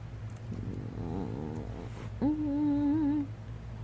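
A woman's closed-mouth hum: a soft wavering murmur, then a held, steady "hmm" lasting about a second past the middle, the sound of someone mulling something over.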